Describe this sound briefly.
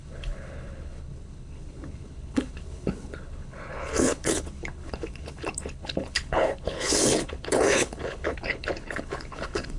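Close-miked eating of noodle soup.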